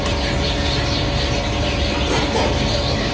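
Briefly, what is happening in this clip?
Restaurant kitchen ambience.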